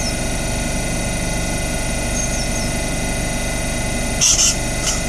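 Electric multiple-unit train standing at the platform, its onboard equipment giving a steady hum with a couple of held tones. About three-quarters of the way through come two short bursts of hiss, followed by a few faint clicks.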